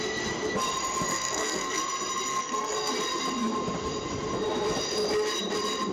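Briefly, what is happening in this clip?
Electric multiple-unit passenger train moving slowly along a platform, its wheels squealing in several high, held tones over the rumble of the coaches running past.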